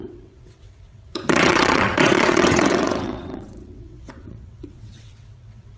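A spring doorstop flicked by a puppy, buzzing and rattling loudly as the spring vibrates, then dying away over about two seconds.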